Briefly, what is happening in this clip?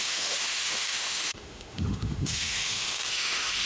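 Anabas (climbing perch) pieces and spice paste frying in a hot wok: a loud, steady sizzle, with the metal spatula scraping and ticking against the pan as it is stirred.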